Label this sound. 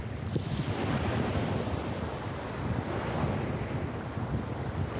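sea waves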